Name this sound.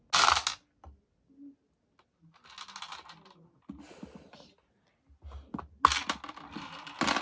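gumball machine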